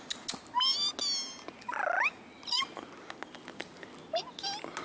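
Cat meowing several times, with one longer meow about two seconds in that rises and falls in pitch, amid a run of sharp clicks.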